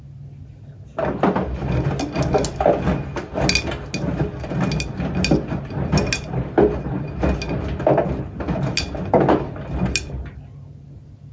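Siemens front-loading washing machine drum turning in the wash, laundry and soapy water sloshing with irregular knocks and clicks. The tumbling starts after a pause of about one and a half seconds and stops near the end, leaving a faint low motor hum.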